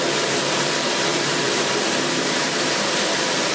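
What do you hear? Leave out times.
Kärcher pressure washer running steadily, its water jet spraying a silkscreen mesh to wash out the unexposed photo emulsion and develop the stencil.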